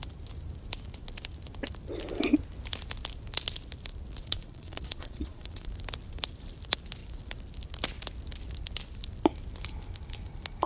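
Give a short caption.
Crackling campfire: many small pops and snaps throughout over a low steady rumble. A few soft breaths and exhales of cigarette smoke close to the microphone come in now and then.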